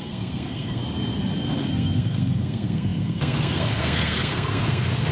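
Motor scooter engine running with a low rumble close by, amid street noise that jumps up suddenly about halfway through.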